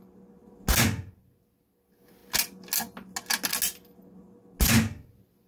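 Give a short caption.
Henry lever-action .22 LR rifle firing subsonic rounds through a suppressor.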